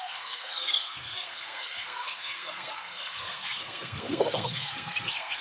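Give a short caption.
Baby macaque crying in a string of short, high-pitched squealing cries, repeated throughout, the distress of a baby turned away from nursing by its mother.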